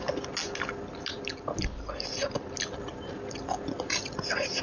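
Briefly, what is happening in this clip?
Close-miked eating: biting and chewing chicken tikka pulled off the drumstick bone, with many sharp mouth clicks at irregular intervals over a faint steady hum.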